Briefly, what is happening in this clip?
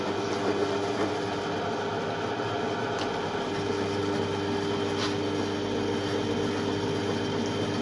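Pillar drill press running, its bit drilling into a metal tube clamped in the machine vise: a steady motor hum with the scrape of the cutting bit.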